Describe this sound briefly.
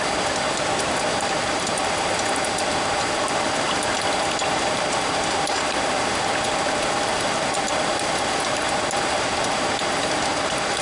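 Underwater ambience recorded with the camera submerged: a steady muffled hiss with a faint hum, broken by scattered sharp clicks and crackles.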